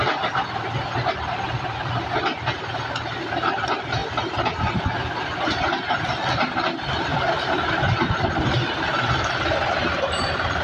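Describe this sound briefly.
John Deere 5050D tractor's diesel engine running steadily as the tractor drives over a spread of maize cobs on a tarp.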